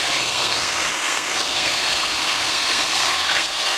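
Marinated pork tenderloin strips sizzling steadily in hot oil in a stainless steel frying pan, stirred with a wooden spoon.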